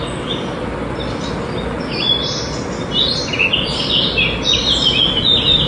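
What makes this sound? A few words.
bird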